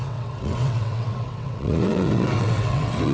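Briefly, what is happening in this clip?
Hand-built quad bike's engine revved hard again and again as it is ridden.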